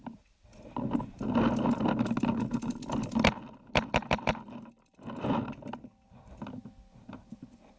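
A quick string of about five sharp pops from a paintball marker firing, a fifth of a second apart, about four seconds in. Before it comes a few seconds of loud, rough scuffling noise, with another short rough burst afterwards.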